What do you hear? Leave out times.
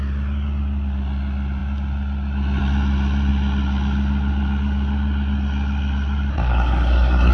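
Fiat 640 DT tractor's four-cylinder diesel engine running steadily while pulling a reversible plough.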